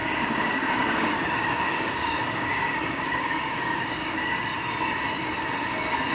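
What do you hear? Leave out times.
Intermodal freight train cars loaded with highway trailers and containers rolling steadily past: the continuous rumble of steel wheels on rail, with a wavering high-pitched squeal from the wheels over it.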